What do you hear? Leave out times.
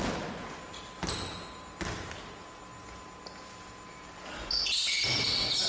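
Basketball game on a wooden gym court, echoing in the hall: the ball bouncing, with players calling out.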